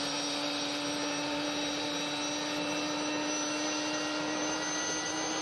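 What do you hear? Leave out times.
Turbine engine running with a steady whine over a rushing noise.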